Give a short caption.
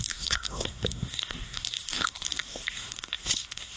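Wet ASMR ear-eating mouth sounds made right up against a wired earphone's inline microphone.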